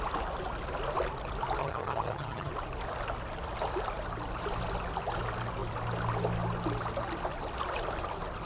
Joneliškės, Lithuania - winter crystal river
winter crystal river
Utenos apskritis, Lietuva, 12 January